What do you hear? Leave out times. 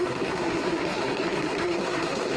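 An old wood lathe running at a steady speed with a constant mechanical hum and rattle, while a skew chisel is worked along a spinning ash spindle.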